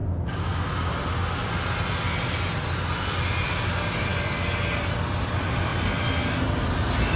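Continuous rough scraping, rasping noise, like filing or sanding, starting about half a second in and pausing briefly a few times, over a steady low hum.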